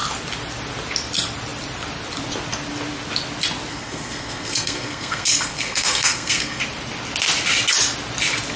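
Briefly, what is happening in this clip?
Close-up eating sounds from boiled seafood: irregular cracks and snaps as cooked snow crab leg and lobster shell is pulled apart by hand, mixed with chewing and wet mouth sounds.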